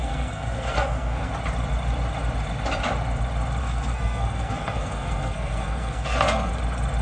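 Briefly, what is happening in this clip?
Diesel engines of several Caterpillar hydraulic excavators running steadily.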